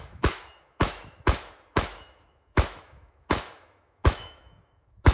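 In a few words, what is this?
pistol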